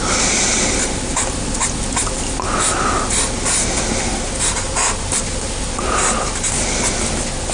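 Felt-tip fineliner pen drawing on paper: faint, quick scratching strokes, many short ones in a row, as the grass blades are sketched.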